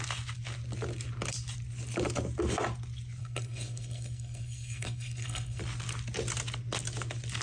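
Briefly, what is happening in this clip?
Hands crushing and crumbling dried, hardened powder reform blocks: irregular sharp crunches and crackles, in clusters, over a steady low hum. The blocks are super crunchy from two months of drying.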